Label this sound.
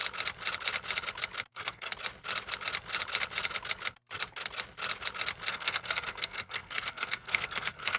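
typing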